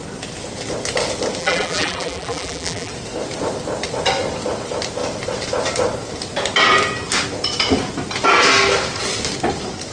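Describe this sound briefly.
Meat slices grilling on a wire rack over a clay charcoal stove: a steady hiss of sizzling with irregular sharp crackles and pops scattered throughout, a few of them much louder than the rest.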